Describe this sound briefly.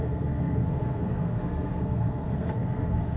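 Steady low rumble of a ship under way, heard from its open bow deck, with wind buffeting the microphone and faint steady machinery tones.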